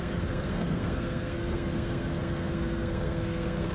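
Honda CBR125R's single-cylinder four-stroke engine running at a steady pitch at racing speed, recorded by an onboard camera on the bike, with heavy wind rush over the microphone.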